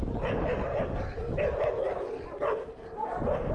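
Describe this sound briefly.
Dogs barking and yelping over and over.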